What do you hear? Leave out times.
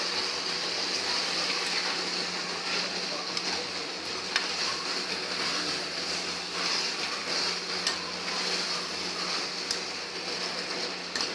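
Onion, capsicum and fried paneer sizzling in a steel pan while a metal spoon stirs them.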